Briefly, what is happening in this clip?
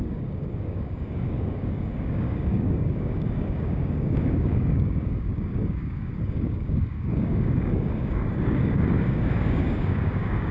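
Wind rumbling over a GoPro's microphone while skiing downhill at speed, mixed with the skis running on groomed snow; it grows slowly louder.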